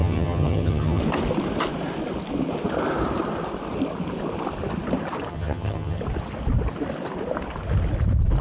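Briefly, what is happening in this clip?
Wind gusting on the microphone over a steady hiss of wind and water at the quay edge.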